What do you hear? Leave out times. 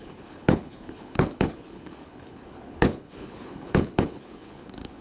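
Fireworks display.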